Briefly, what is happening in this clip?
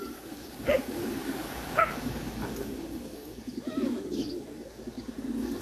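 Racing pigeons cooing, a continuous low warbling.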